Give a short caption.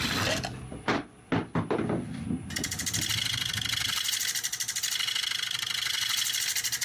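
A wood lathe spinning a large oak blank while a turning gouge cuts it: a rough, hissing scrape of shavings that comes in several stretches with brief breaks and a few louder strokes.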